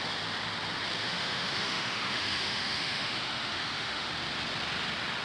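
Steady roadside traffic noise: a constant hiss with a low rumble underneath, unchanging throughout.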